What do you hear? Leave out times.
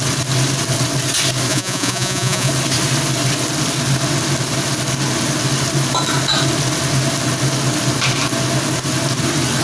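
A wet spice paste sizzling and spitting in hot mustard oil in a kadai, stirred with a metal spatula that scrapes and clicks against the pan now and then.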